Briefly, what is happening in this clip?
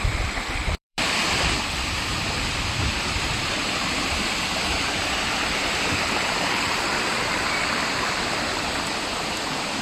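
Shallow forest stream babbling steadily over stones and small riffles.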